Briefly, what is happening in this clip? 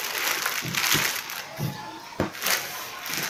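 Thin plastic bag crinkling and rustling in long bursts as hands fold it around balls of dough, with a few light knocks.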